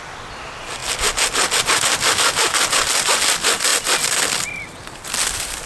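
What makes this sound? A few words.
shears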